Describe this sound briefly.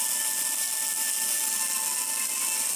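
Pressure washer running steadily, its jet of water hissing and splashing against a metal gas grill, with a faint steady motor whine underneath.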